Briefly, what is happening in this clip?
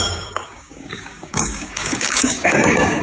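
Clinks and knocks of tableware, including a large stainless steel basin being handled and set down on a plate, some with a brief metallic ring.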